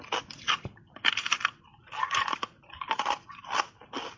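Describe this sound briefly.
Thin sheet of ice coated in matcha powder being bitten and chewed.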